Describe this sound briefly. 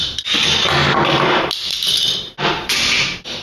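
Clattering and knocking from a homemade chain-reaction machine, as a book tips onto a mousetrap car and other small parts strike and fall, with sharp clicks throughout. It comes in several short stretches that break off abruptly.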